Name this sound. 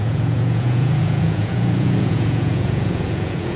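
background rumble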